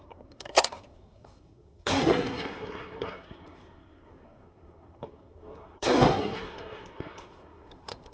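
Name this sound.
rifle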